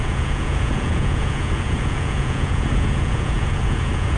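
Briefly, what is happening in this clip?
Steady cabin noise of a helicopter in flight, heard from inside: a constant deep drone of engine and rotor under a rushing hiss.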